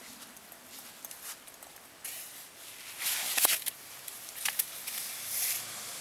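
Scuffing and rustling on grass as a dog grabs a foam pool noodle and carries it off, with scattered light clicks and a louder rustling burst a little past the middle.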